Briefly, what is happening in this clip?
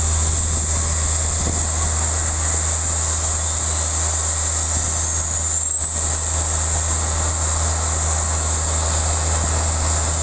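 Steady loud low hum of an Airbus A350-900 pushback in progress.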